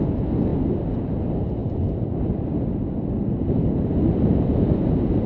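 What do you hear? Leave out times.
Wind buffeting the bike-mounted camera's microphone during a fast bicycle descent.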